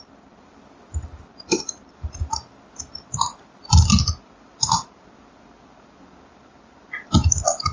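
Computer keyboard typing: scattered keystrokes, a pause of about two seconds past the middle, then a quick run of keys near the end.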